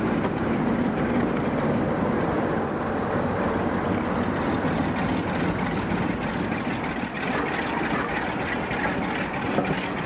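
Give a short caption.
Class 47 diesel locomotive running as it approaches hauling coaches.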